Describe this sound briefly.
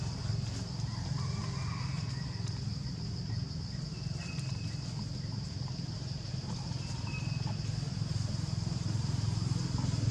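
Insects droning steadily at a high pitch, with short high chirps dotted through and a steady low rumble underneath.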